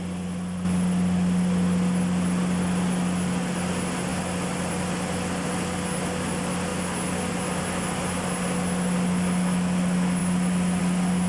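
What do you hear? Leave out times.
Freshly overhauled Perkins 2200 series six-cylinder diesel generator set running steadily, a constant engine hum with a strong held tone.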